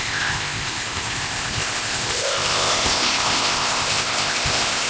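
Fried dried fish (bulad) sizzling in a pan of simmering tomato sauce: a steady crackling hiss that grows a little louder about halfway through.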